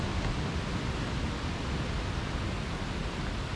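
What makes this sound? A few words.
river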